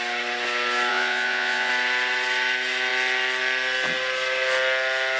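Pulse DC motor with one coil and one neodymium magnet rotor, running with a steady pitched electrical buzz full of overtones as its coil is fired once per turn. The pitch edges slightly higher over the first few seconds while the pulse duration is being stepped up, which makes the motor louder.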